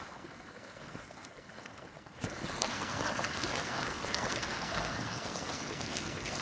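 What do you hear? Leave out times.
Stream running through gaps in its ice cover, recorded on a OnePlus Nord phone.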